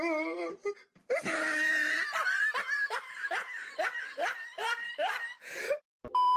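Loud, exaggerated laughter: a wavering cry at the start, then a rhythmic run of "ha-ha-ha" strokes, about three a second, each falling in pitch. Near the end, after a brief silence, a steady beep tone about a second long cuts in.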